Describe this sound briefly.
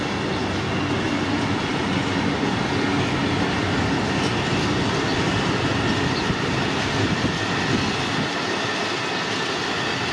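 A long train of hooded steel-coil freight wagons rolling past: a steady rumble and clatter of wheels on the rails, with clicks from the wheels over the track becoming more frequent in the later part.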